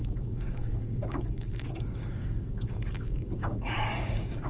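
Hands handling a small catfish and working the hook out of its mouth, with scattered light clicks and a short louder rustle about four seconds in, over a steady low rumble.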